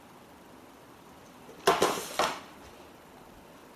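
A cat diving head-first into a small cardboard soda box, sending it skidding and knocking across a wooden floor: a short clattering rattle about two seconds in, lasting about half a second, then quiet room tone.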